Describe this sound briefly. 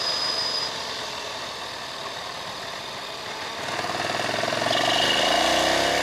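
Ducati Streetfighter's L-twin engine at track speed, heard from a camera mounted on the bike, its note rising and falling several times with throttle and gear changes. Heavy wind rushing over the microphone covers it throughout.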